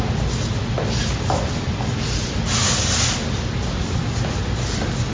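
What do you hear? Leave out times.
A rubber ViPR tube and sneakers knock and scrape on a wooden gym floor as the tube is pushed and rolled along, with light taps early on and two longer scratchy scuffs. A steady low hum sits underneath.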